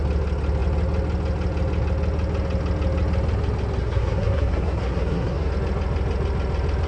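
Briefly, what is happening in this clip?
Fendt Farmer 2 DE vintage tractor's diesel engine running steadily under way, heard close up from the driver's seat, with a rapid, even beat.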